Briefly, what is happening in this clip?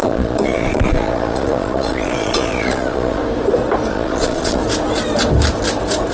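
A knife chopping into a rohu fish on a wooden block, three sharp strikes.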